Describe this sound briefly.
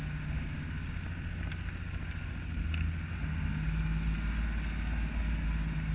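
Toyota HJ61 Land Cruiser's 12H-T turbo-diesel straight-six running under load at low speed, its note rising and falling as the throttle changes.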